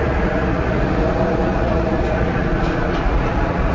Maribor, Tezno, industrial area - exhaust and workers
Tezno industrial area, no one on the streets here. noisy exhaust on a yellow building, workers on a scaffold. the exhaust produces standing waves, a slight change of position changes the sound at that location too.
(SD702, AT BP4025)